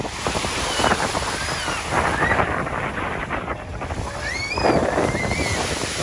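Wind buffeting the microphone over choppy lake water, with small waves washing steadily. A few short, high, wavering calls come through about a second in and again past the middle.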